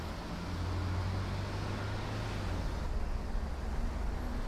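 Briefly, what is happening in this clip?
Road noise of a car driving in city expressway traffic: a steady low rumble of engine and tyres.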